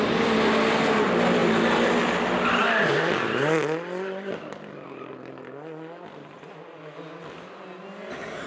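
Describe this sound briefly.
Ford Fiesta rally car engine revving hard, its pitch climbing and dropping again and again as the driver accelerates, shifts and lifts off, with tyre squeal as the car slides through the corners.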